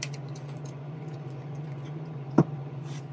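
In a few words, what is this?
phone handling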